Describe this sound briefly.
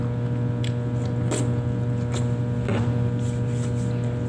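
A person biting and chewing a thin crisp snack chip: a few sharp crunches.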